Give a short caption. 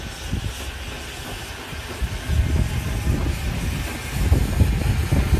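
Steam train passing close by.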